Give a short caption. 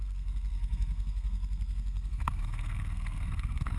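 ATV engine heard from on board, running steadily at low trail speed.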